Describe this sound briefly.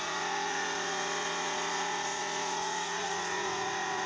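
Compressed-air paint spray gun hissing steadily while spraying, with a steady machine hum underneath.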